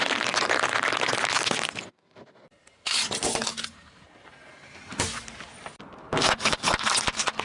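A car tyre rolling over and crushing things on asphalt in several separate bursts. First comes a two-second burst of squashing and popping as cherry tomatoes are run over, then a shorter crunch, and near the end a quick run of sharp cracks as something brittle breaks under the tyre.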